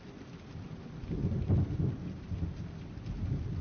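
Steady rain with two low rumbles of thunder, the first about one and a half seconds in and the second near the end.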